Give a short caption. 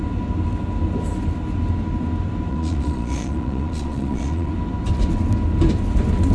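Passenger train running along the track, heard from the driver's cab.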